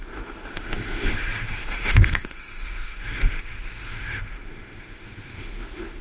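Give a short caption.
Hiss and scrape of something gliding over packed snow down a ski slope, with wind rumbling on the action camera's microphone and swelling and fading as the speed changes.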